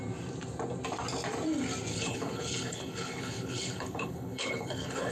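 Steel ladle stirring rice and milk in a stainless steel pot, scraping and clinking against the metal, with one sharper knock of ladle on pot near the end.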